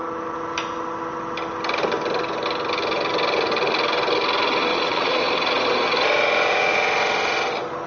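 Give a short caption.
Wood lathe running with a steady hum while a tool rubs against the spinning wood, making a loud rasping noise in two stretches.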